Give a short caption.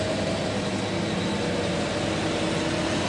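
John Deere tractor with a grain cart running close by: a steady, loud engine and machinery din.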